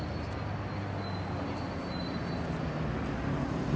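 Steady city traffic rumble from engines on a busy road, with a faint thin high whine over the first couple of seconds.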